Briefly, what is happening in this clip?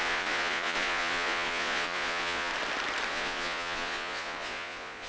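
A large audience applauding.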